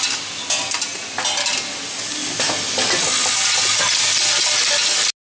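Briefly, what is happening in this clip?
Screw counting and packing machine running: metal screws rattle and clink densely over a steady low hum.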